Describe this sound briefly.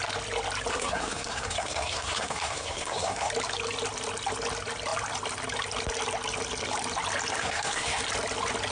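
Water pouring from a plastic pipe outlet into a fish tub: a steady splashing trickle onto the water surface.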